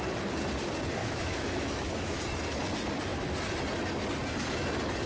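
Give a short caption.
Freight train of covered hopper cars passing close at speed, with a steady rumble and clatter of the wheels on the rails.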